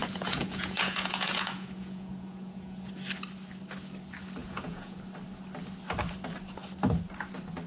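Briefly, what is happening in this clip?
Handling noise from the camera being moved and set down.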